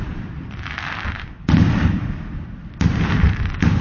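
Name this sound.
fireworks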